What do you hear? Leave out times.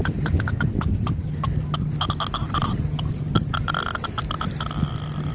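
A hooked sea catfish croaking and grunting in bursty, burp-like stretches while it is held and unhooked, over a dense run of sharp clicks.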